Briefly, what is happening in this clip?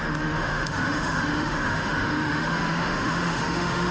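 Racing engines running continuously, their pitch rising and falling.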